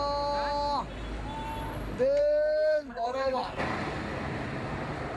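Vehicle horns sounding in street traffic: one held for about a second at the start, a shorter one, then the loudest about two seconds in, followed by a steady wash of traffic noise.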